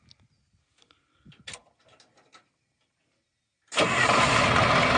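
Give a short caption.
Caterpillar 3208 V8 diesel engine.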